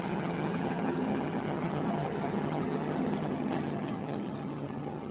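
Street traffic: a motor vehicle's engine running with a low steady hum, growing louder over the first few seconds and then fading away.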